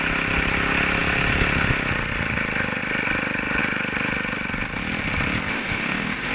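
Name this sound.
model airplane engine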